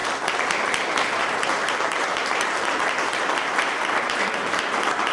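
A roomful of audience applauding steadily, many hands clapping at once, after a speech ends.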